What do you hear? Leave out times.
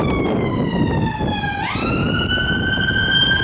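Ambulance siren on a West Midlands Ambulance Service Fiat Ducato, sounding a slow wail.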